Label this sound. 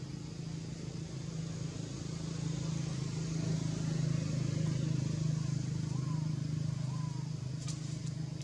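vehicle engine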